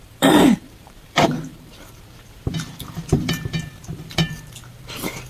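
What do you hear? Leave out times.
Mouth sounds of someone eating soft khichdi with her fingers: scattered wet lip smacks and chewing clicks.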